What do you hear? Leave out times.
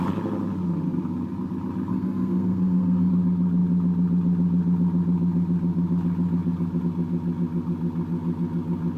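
A click.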